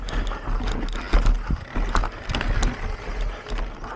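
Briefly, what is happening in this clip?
Mountain bike ridden over rough trail: irregular clicks and rattles from the bike, over a steady low rumble.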